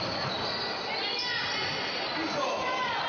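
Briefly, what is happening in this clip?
Basketball bouncing on a hardwood court during live play, with players' and spectators' voices calling out throughout, echoing in a gym.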